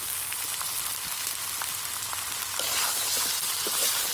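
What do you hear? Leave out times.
Food frying in hot oil in a two-handled karahi over a wood fire: a loud sizzle with scattered spattering ticks.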